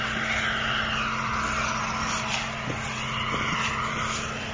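A steady low machine hum with a higher whine that slowly rises and falls in pitch, and a few brief clicks or scrapes.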